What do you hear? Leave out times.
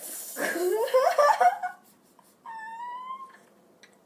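Two boys shrieking and laughing as a raw egg is smashed and rubbed on one boy's head.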